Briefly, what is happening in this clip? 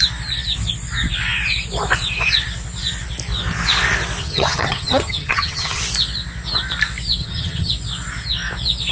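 Birds chirping quickly and without pause, high and repetitive, with a few louder, lower calls scattered through.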